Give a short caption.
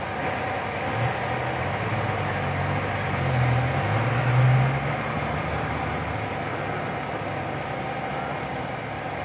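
Komatsu PC120-5 hydraulic excavator's diesel engine running under working load as the machine digs and swings.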